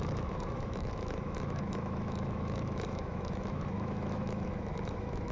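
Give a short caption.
Vehicle engine running steadily while climbing a steep narrow road, its note shifting a few times, with loud wind noise on the mounted camera's microphone.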